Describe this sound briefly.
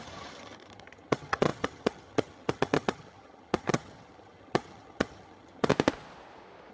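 Aerial fireworks shells bursting in a dense, irregular series of sharp bangs.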